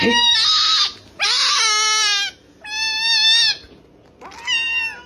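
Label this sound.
cat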